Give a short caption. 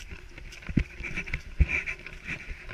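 Footsteps on dry leaves and dirt: irregular scuffs and rustles from a hiker climbing a bare ski trail.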